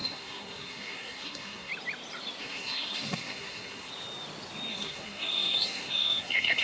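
Small birds singing in woodland: scattered short chirps, then a fast run of about eight repeated notes a little past two thirds of the way through, over a steady outdoor background.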